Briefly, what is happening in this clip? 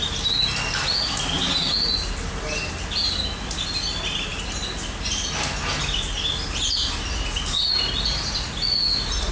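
Caged European goldfinch singing: a long run of short twittering notes and chirps, over a steady low hum.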